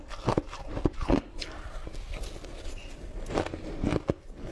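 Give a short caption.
Dry shaved ice being bitten and chewed close to the microphone.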